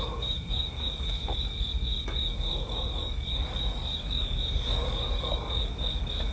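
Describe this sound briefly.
Crickets chirping in a steady, unbroken high trill.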